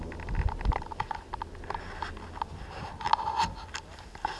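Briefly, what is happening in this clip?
Scattered clicks, knocks and scraping from a handheld camera being moved about inside an enclosed bubble chairlift seat.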